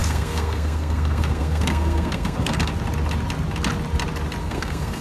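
Loaded airport luggage trolley rolling across a tiled floor, its wheels and frame rattling in many irregular small clicks, over a steady low rumble.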